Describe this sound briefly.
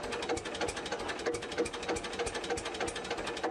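Deutz F1L514/51's single-cylinder air-cooled diesel engine running steadily at idle, warming up after a cold start at −5 °C, with an even rapid beat of firing strokes.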